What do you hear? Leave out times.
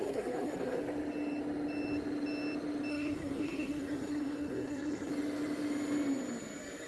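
Radio-controlled scale model Caterpillar bulldozer running, with a steady mechanical hum and track clatter.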